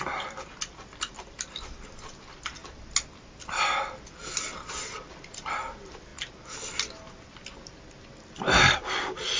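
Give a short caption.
A person eating ramen noodles: chopsticks and a spoon clicking against a ceramic bowl.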